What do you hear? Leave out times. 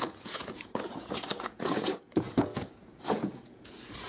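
Handling noise from opening a trading-card box: plastic packaging crinkling and tearing, with the box knocking and scraping on the tabletop in irregular bursts.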